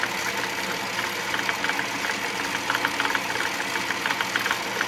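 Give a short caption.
Atlas lathe running and spinning a drill bit that drills into a brass winding-key piece, with brass chips coming off.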